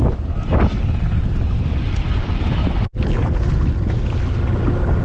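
Helicopter flying overhead, its rotor and engine noise mixed with wind rumble on the microphone. The sound cuts out for an instant a little over two and a half seconds in, then carries on.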